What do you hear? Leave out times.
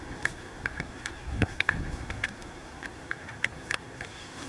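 Small plastic gadgets and a USB cable being handled and plugged together.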